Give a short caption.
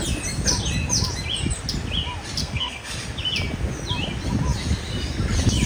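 Many short bird chirps and calls, quickly repeated all through, over a steady low outdoor rumble.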